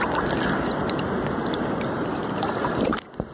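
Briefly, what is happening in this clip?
Sea water sloshing and lapping around a wader's body and a small beach seine net being hauled through waist-deep water.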